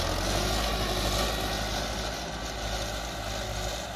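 Mahindra 595 DI Turbo tractor's turbocharged diesel engine running steadily under load as it pulls an 11-tine cultivator through the soil, growing fainter as it moves away.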